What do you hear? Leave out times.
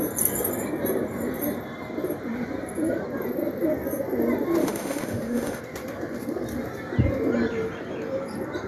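A flock of domestic pigeons cooing, many low overlapping coos all through. A few short thumps break in.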